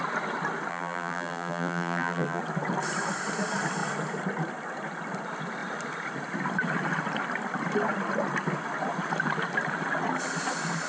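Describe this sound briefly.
A scuba diver breathing on a regulator, heard underwater from the camera.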